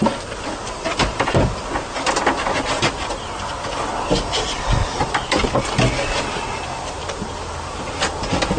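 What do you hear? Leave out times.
A plywood sheet being handled and set onto a wooden 2x4 bed frame: scattered knocks and thumps of wood on wood.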